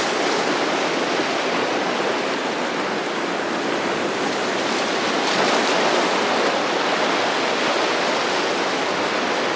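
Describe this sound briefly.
Ocean surf washing at the inlet.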